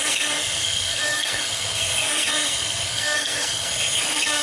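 CNC router carving a wooden door panel: a steady hiss from the spindle and small end mill cutting the wood, with short recurring squeaky tones and a few sharp ticks about once a second.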